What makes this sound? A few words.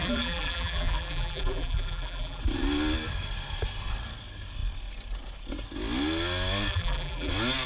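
dirt bike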